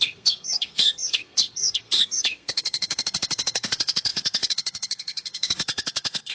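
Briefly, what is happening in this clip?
Long-tailed shrike (cendet) singing hard: a continuous, varied stream of rapid chirps and whistled phrases.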